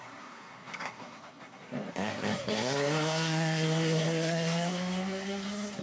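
Rally car engine running hard: the pitch falls as it comes off the throttle, a few sharp cracks come about two seconds in, then it accelerates with a rising pitch and holds high revs, loudest just after the middle.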